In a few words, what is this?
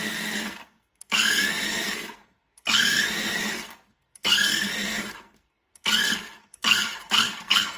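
food processor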